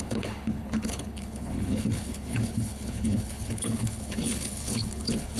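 Screwdriver tip scraping and prying against a rivet on the metal base of an old electric fan's push-button switch: irregular sharp metallic clicks and scrapes, about two a second.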